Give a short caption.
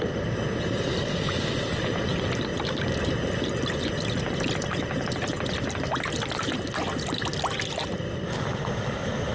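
Camping gas stove burner running at full flame under a pot of soup that is bubbling at a rolling boil. A few brief knocks or splashes come over the top.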